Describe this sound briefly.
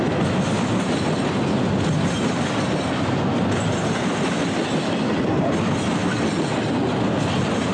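A Norfolk Southern double-stack intermodal train's well cars roll past at close range: a loud, steady rumble of steel wheels on rail.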